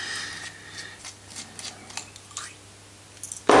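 The plunger of an Optimus Polaris Optifuel stove's fuel pump being pulled out of its barrel, its pump leather dried out. There is a faint scraping squeak for about the first second, then a few light clicks of the parts being handled.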